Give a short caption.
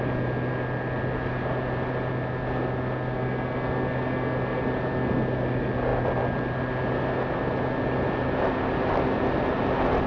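Hobby King Sky Eye's electric motor and pusher propeller running steadily as heard from the onboard camera.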